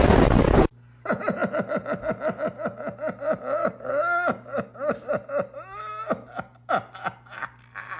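A person laughing hard in a long run of quick, falling 'ha' bursts, with a short break near the end. It is preceded by about a second of loud hiss-like noise that cuts off abruptly.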